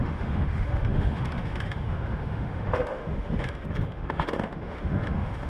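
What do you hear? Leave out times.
Trek Marlin 6 hardtail mountain bike rolling fast over leaf-covered dirt singletrack: steady tyre rumble and wind buffeting the GoPro's microphone, with the bike knocking and rattling over bumps now and then.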